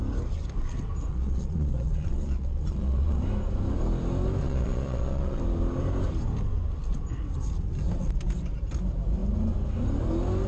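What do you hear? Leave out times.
Toyota 1UZ V8 swapped into a Nissan 240SX, heard from inside the cabin, revving up and dropping back again and again through a drift run, over a heavy rumble.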